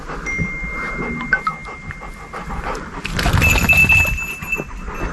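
Pointer dog panting, louder in the second half. A faint thin high tone runs through the first half.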